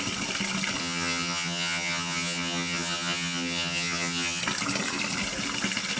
caprauna, piazza sant antonio, village water fountain
soundmap international: social ambiences/ listen to the people in & outdoor topographic field recordings